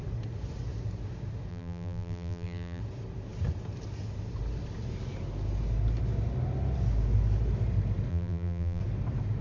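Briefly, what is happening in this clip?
Car driving, heard from inside the cabin.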